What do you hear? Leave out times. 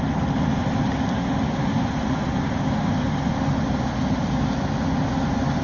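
A large diesel construction machine's engine running steadily: a constant low drone that does not rise or fall.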